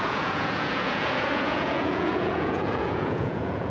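Military jet aircraft flying past overhead: a broad, steady rush of jet engine noise whose tone slowly sweeps as they pass.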